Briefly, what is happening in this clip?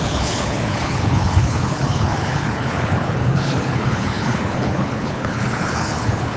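Steady outdoor vehicle rumble with an even hiss and no distinct events.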